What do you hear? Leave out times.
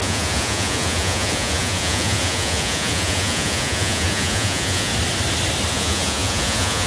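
Waterfall plunging into its pool and running over rocks.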